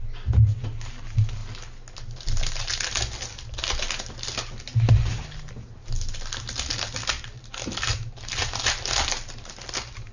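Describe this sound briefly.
Foil trading-card packs being torn open and their wrappers crinkled, with cards handled in between.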